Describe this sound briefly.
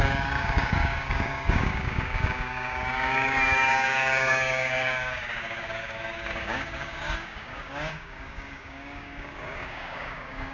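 Two-stroke 50cc scooter engines, a Piaggio Zip SP and a scooter with a Minarelli rotary-valve engine, revving hard under full-throttle acceleration.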